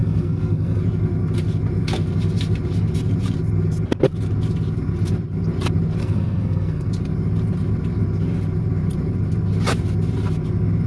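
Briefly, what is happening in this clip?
Steady low engine hum, with scattered clicks and knocks from knife, bread and plate on the counter.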